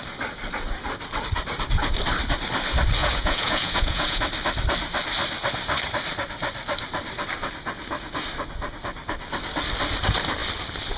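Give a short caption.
A dog panting close by, a fast run of quick breaths, with a few low thumps mixed in.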